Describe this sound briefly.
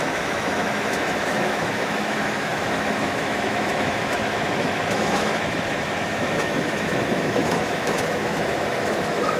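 Park flower train, a trackless road train, running steadily with a constant engine hum and travel noise, heard from on board.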